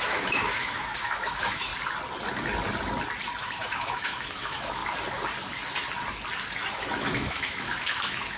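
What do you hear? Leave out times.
Pot of broth simmering on a tabletop burner, a steady bubbling hiss.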